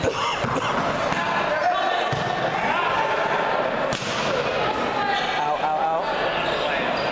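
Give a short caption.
Volleyball game sounds in an echoing gymnasium: ongoing chatter and calls from players and spectators, with the ball being struck and hitting the floor.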